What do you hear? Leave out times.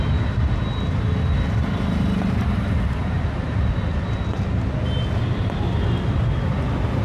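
Road traffic passing on a wet road: a steady run of engine and tyre noise.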